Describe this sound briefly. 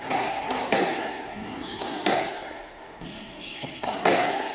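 A long squash rally.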